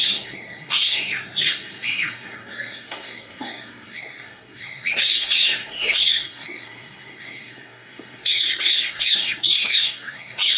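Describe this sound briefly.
Ringneck parrots calling in repeated bursts of high, harsh squawks and chirps, coming in clusters with short pauses between them.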